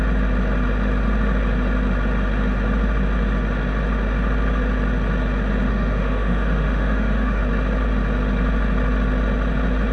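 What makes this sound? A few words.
motorcycle engine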